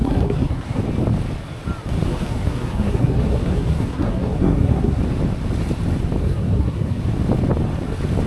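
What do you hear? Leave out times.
Boat running at speed on twin outboard motors: wind buffeting the microphone over the steady rush of water from the wake.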